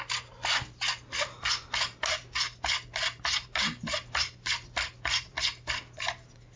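Steel barrel shroud of an ATI Bulldog shotgun being screwed on by hand, its threads rasping in short, even strokes about four times a second, which stop shortly before the end.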